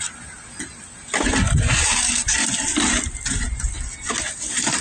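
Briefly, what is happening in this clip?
Cardboard soda boxes being torn, crumpled and pushed into a metal barbecue grill: rustling and crackling with knocks against the grill body.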